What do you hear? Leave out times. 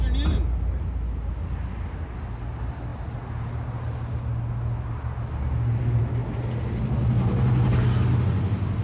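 Traffic and vehicle engines making a steady low rumble, with indistinct voices now and then.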